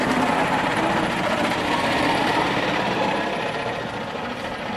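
Large truck engine idling close by: a loud, steady, rapid clatter that eases a little near the end.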